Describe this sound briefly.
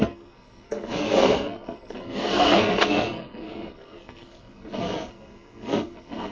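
Clear plastic storage-container boxes being slid and shuffled across a tabletop by hand.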